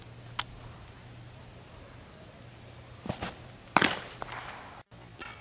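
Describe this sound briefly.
A baseball pitched off a dirt mound: a few light scuffs of cleats.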